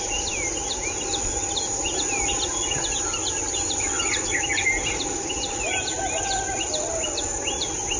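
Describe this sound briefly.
Dawn countryside ambience: a steady high-pitched insect chorus with many birds chirping and calling over it. A faint steady hum runs underneath.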